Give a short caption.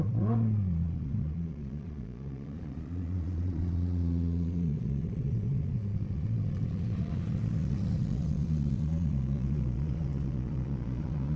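Lamborghini supercar engines.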